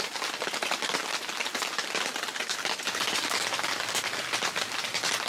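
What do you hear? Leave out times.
Steady rain pattering on the fabric of a dome tent shelter, heard from inside as a dense, even crackle of drops.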